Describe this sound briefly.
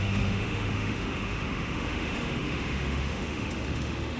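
Road traffic: a steady low engine rumble with motorcycles and other vehicles passing.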